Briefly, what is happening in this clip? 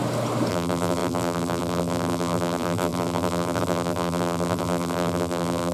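Seawater trickling and running steadily through a live-bait tank, with a steady low hum underneath.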